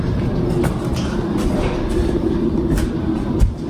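Steady low rumble of a handheld camera being carried while walking, with a few sharp knocks and footfalls along the way, the loudest about three and a half seconds in.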